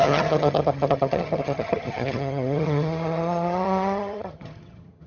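Rally car passing close at full throttle: a four-cylinder turbo Citroën C3 rally car's engine with a rapid run of sharp pops as it goes by, then its note climbing as it accelerates away. It cuts off suddenly near the end into a fainter, lower engine rumble.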